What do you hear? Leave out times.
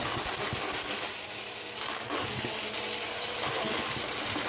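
Bissell upright vacuum cleaner running over carpet.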